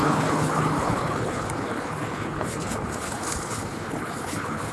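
Outdoor background of road traffic: a steady low hum, fading slightly in the first second, with a few faint light ticks.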